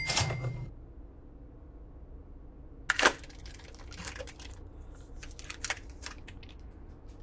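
A foil trading-card pack torn open about three seconds in, followed by crinkling and rustling as the wrapper is pulled apart. A brief rustle of cards being handled near the start.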